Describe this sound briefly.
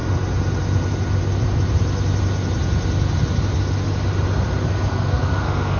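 Distant crop-dusting airplane's engine droning steadily as a low hum, the plane far off over the corn field.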